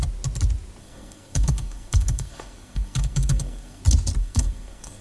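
Keystrokes on a computer keyboard as a word is typed, coming in several short bursts of clicks.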